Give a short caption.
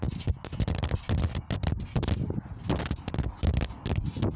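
A smartphone lying on a trampoline mat being bounced as someone jumps around it: a fast, irregular run of thumps and knocks as feet land on the mat and the phone is thrown up and smacks back down.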